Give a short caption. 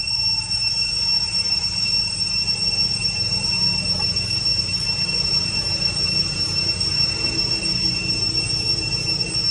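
Insects droning in the forest: a continuous, steady high-pitched whine over a low background rumble.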